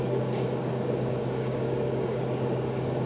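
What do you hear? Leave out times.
Kitchen range hood fan running with a steady hum.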